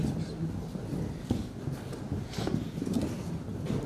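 Indistinct, low murmured voices, with no clear words, continuing throughout.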